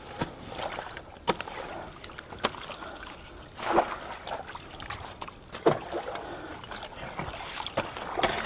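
Creek water sloshing and splashing as people wade and pull branches from a debris jam at a culvert, with scattered sharp knocks and snaps of wood. A louder splash comes about three and a half seconds in as a stick is thrown into the water.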